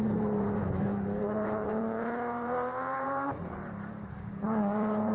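Rally car engine, a BMW 3 Series saloon, accelerating hard with its pitch climbing steadily for about four seconds. The level then drops, and a second burst of engine noise at high revs comes about four and a half seconds in.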